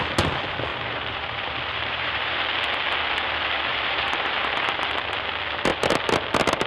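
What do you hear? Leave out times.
Fireworks display.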